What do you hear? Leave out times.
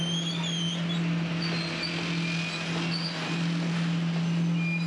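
Union Pacific double-stack intermodal well cars rolling past close by, with a steady rumble of wheels on rail and a constant low hum.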